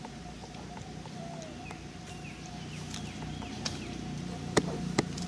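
Outdoor ambience with a thin steady buzz and faint chirps over a low hum that slowly grows. Near the end come two sharp clicks about half a second apart, the loudest sounds here.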